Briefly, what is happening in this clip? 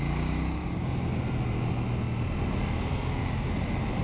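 KTM 790 Duke's 799 cc parallel-twin engine running under way, its pitch rising and falling as the rider rolls on and off the throttle through the bends.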